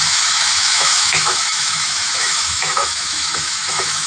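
Chopped capsicum frying in oil in a non-stick kadhai, sizzling steadily while a wooden spatula stirs and scrapes through it, with a few short knocks of the spatula against the pan.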